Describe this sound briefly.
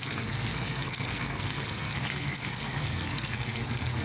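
Heavy rain pouring steadily onto wet pavement and a flooded street.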